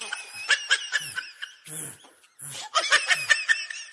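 A person snickering and laughing in quick, stuttering bursts, in two runs with a short lull in between.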